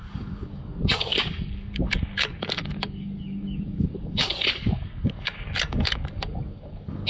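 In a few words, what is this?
rifle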